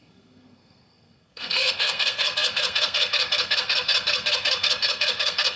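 Ice Bear gas scooter's electric starter cranking the engine, which turns over in a fast, even rhythm but does not catch. It begins about one and a half seconds in and keeps going: the scooter won't start, although the tank is full.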